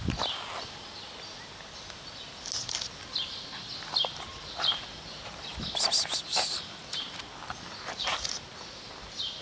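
Dry cat kibble rattling in its container in a burst about six seconds in, with scattered crisp clicks as a cat crunches and noses the dry food. Small birds call repeatedly in the background with short, high, falling chirps.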